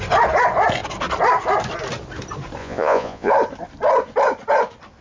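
Dogs barking: a cluster of short yelping barks in the first two seconds, then five sharp barks in quick succession.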